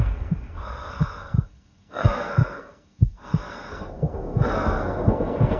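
A man breathing hard through an open mouth: four rasping breaths, each under a second, over quick low thumps about three a second.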